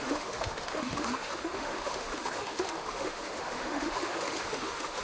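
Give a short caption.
Shallow river current rushing and splashing over rocks and around the wading angler's legs, a steady water noise with low rumbles here and there.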